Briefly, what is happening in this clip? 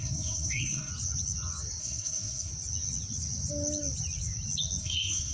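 A steady, high, rapidly pulsing insect chorus.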